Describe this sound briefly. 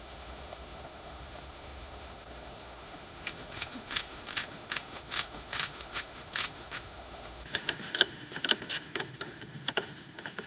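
Onions and tomatoes cooking in a nonstick pot.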